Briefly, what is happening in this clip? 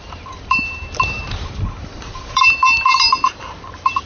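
Bells on sheep's collars clanking irregularly as the sheep move and graze, each strike ringing briefly, with quick runs of strikes at times.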